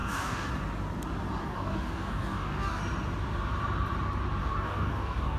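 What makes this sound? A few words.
pig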